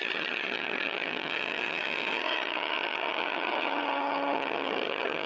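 Model train running past close up on metal track, its wheels rattling along the rails, a little louder from about one and a half seconds in.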